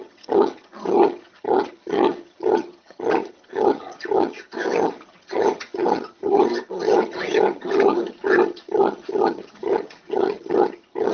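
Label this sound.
pig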